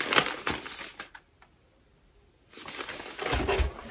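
Kraft-paper bag rustling and crinkling as it is handled, dying away for about a second and a half in the middle, then rustling again with a dull thump.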